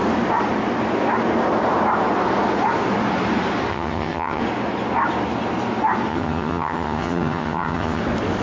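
Dogs yapping over and over, a sharp bark about every second, with a short break about three and a half seconds in.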